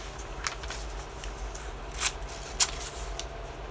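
Paper being handled on a table, with short, scattered scratching and rustling sounds over a faint steady hum.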